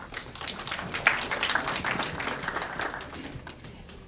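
Small audience clapping: scattered claps that build to a dense patch about a second in, then thin out and die away near the end.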